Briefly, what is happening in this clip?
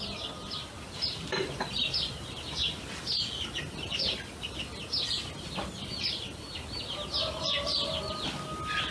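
Small birds chirping busily and without a break, with hens clucking now and then.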